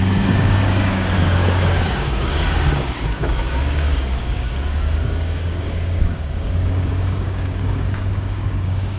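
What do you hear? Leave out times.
Off-road 4x4 pickup truck engine running as it drives along a dirt mountain track.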